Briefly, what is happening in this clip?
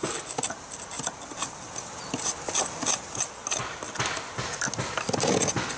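Metal hand scraper scratching and scraping along a wooden sill in the wall cavity of a bee removal, raking out dust, dead bees and old comb debris in a quick string of short scrapes and clicks.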